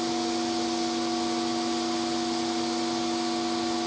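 Smoke evacuator running with a steady hiss as it draws air through its hose, over a steady hum of several held tones.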